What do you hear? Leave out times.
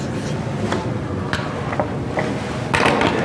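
Felt-tip marker writing on a flip-chart pad: faint scratchy strokes.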